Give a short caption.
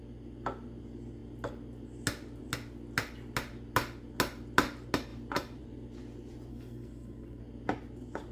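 A metal kitchen knife's blade ticking against the bottom of a glass baking dish as it cuts a soft pie into squares. The clicks are sharp and irregular, often several in quick succession.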